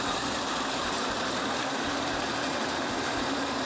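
Kova Kraser 3L electric food chopper running steadily, its blades coarse-chopping shallots, garlic and chillies with no water added.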